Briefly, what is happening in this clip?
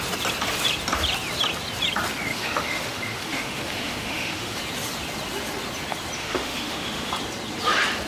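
Birds chirping in short, scattered calls.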